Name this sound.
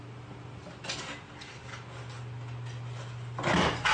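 lamp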